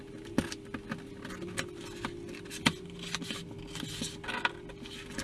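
Cardboard mailer box being slit open along its taped edge with a pointed tool: scraping and rustling of card and tape, with a few sharp clicks, the loudest near the end.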